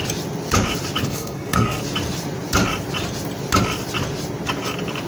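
Five evenly spaced knocks, about one a second, each ringing briefly, as a stuck wheel on a Chevy Aveo is struck from behind to free it from the hub.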